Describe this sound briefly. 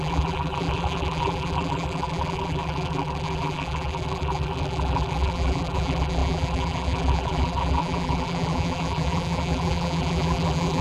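Diesel train engine running steadily at idle.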